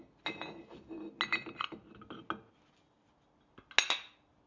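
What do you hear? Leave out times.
Steel being struck with a hammer on an anvil.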